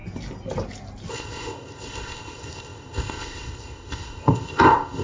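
Gloved hands mixing a moist filling of glass noodles and vegetables in a glass bowl, with faint soft mixing sounds. Near the end come two sharp knocks close together, the second much louder.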